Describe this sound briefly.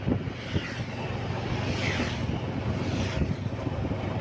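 Steady low drone of a road vehicle's engine with road noise, heard from on board while it drives.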